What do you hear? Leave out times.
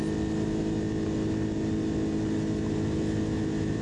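Airbus A330-300 jet engines during the climb after takeoff, heard inside the cabin: a steady drone with a deep hum made of several fixed tones.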